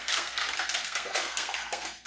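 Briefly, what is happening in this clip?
Plastic rice-mix packet crinkling in the hands with dense rapid crackles as it is worked at and torn open.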